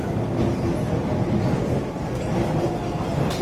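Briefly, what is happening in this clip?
Inside a Kawasaki–CRRC Sifang C151B metro train running on the line: a steady loud rumble of wheels on rail, with a faint steady hum from the running gear.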